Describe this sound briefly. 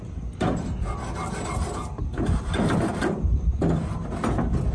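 Bristle-free coiled-wire grill brush scrubbing back and forth across metal grill grates: a rasping scrape in repeated, uneven strokes.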